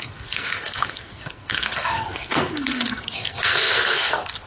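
Raw meat pieces being squeezed and kneaded by hand in a thick chili marinade in a plastic bowl: irregular wet squelches and clicks, with a longer squelch about four seconds in.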